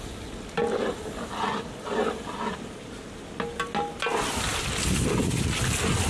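Big metal ladle stirring oily tomato-and-spice masala in a large metal cooking pot. A few sharp metal knocks of the ladle against the pot come a little past the middle, then a louder, steady scraping, sizzling stir.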